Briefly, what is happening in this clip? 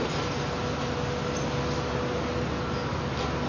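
Hitachi Zaxis 350 high-reach demolition excavator working. Its diesel engine and hydraulics run steadily under a few constant whining tones, while its Trevibenne primary crusher breaks up concrete, with scattered sharp cracks and knocks of breaking concrete and falling debris.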